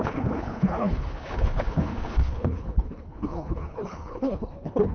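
A big muskie thrashing at the surface as it is netted beside the boat, with splashing water heavy over the first three seconds and excited shouting over it.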